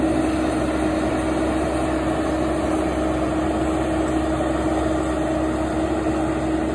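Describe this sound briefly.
Seppi RC 50 remote-controlled tracked mulcher's engine running at a steady pitch.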